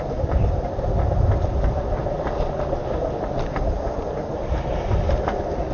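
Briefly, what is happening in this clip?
Hiboy S2 Pro electric kick scooter riding along: a steady, slightly wavering whine from its hub motor over a low road and wind rumble, with scattered light clicks and rattles.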